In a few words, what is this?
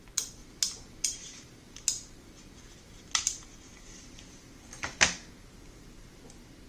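relay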